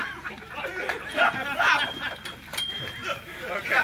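Several people chatting casually, with bits of laughter.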